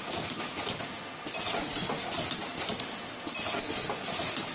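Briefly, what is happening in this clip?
Automatic mask ear-loop welding machine with feeder running.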